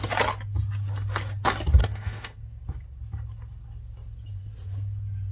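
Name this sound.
fabric handling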